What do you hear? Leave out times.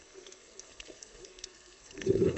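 Scuba diver breathing through a regulator underwater.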